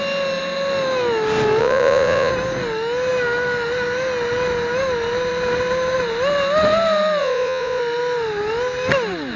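HobbyKing FPV250 quadcopter's electric motors and propellers whining close to the onboard camera's microphone, the pitch rising and dipping with throttle. About nine seconds in there is a sharp impact as the quad hits the grass, and the motors wind down in a quickly falling whine and stop.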